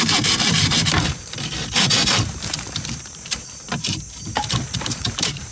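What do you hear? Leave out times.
Hand saw cutting through wood in several long bouts of quick back-and-forth strokes, with short pauses between them.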